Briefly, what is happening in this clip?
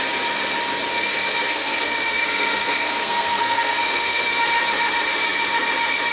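Bandsaw ripping through an oak block: a steady machine whine with the hiss of the blade cutting wood.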